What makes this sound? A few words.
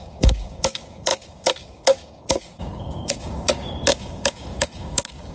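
hammer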